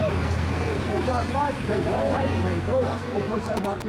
neoscenes: speakers corner, Botanic Garden
Sydney NSW, Australia